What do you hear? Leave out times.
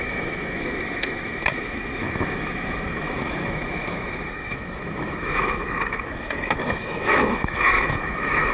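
Skateboard wheels rolling over rough concrete, with several sharp clacks of the board popping and landing.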